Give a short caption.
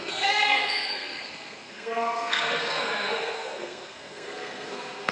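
A basketball being dribbled and bounced on a hardwood gym floor during play, with players' and spectators' voices echoing through the hall.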